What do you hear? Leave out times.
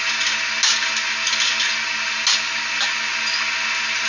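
Hand tools clinking and knocking on metal while someone works at a stuck, spinning fender nut: a few sharp clicks spaced out.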